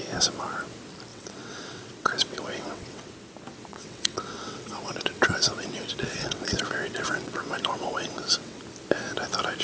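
Soft whispering close to the microphone, with sharp mouth clicks and lip smacks between the words.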